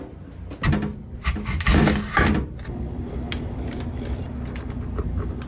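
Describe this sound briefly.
Hands being washed under a running tap at a stainless-steel kitchen sink.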